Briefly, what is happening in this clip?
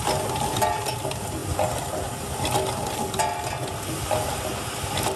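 Pneumatic automatic toy gearbox assembly machine running: a steady mechanical hum with rattling and sharp clicks from its stations.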